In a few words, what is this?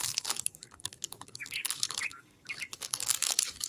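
bird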